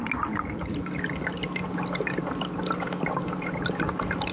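Stream water trickling and bubbling, heard underwater: a dense, irregular patter of small ticks and pops, with a faint steady low hum beneath.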